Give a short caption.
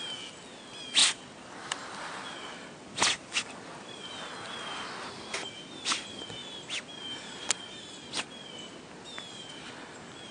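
Siberian husky digging and rooting with its nose in deep powder snow after a stick: irregular sharp sounds of snow and breath.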